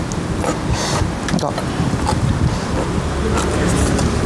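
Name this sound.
vehicle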